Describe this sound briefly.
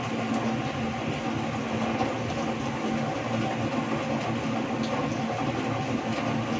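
Heavy rain pouring steadily.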